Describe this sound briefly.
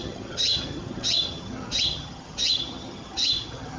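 Fledgling sparrow giving begging calls.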